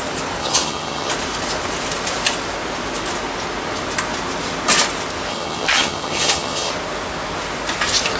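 Steady low hiss of room tone with scattered small clicks, and one sharper click about five and a half seconds in.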